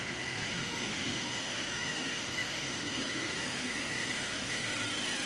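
Several battery-powered TrackMaster toy train engines running on plastic track: a steady whir of small electric motors, getting a little louder near the end.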